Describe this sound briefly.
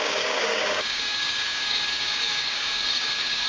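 A 300-litre screw mixer for dry bulk powders running, its helical steel agitator and drive making a loud, steady mechanical noise with a constant whine.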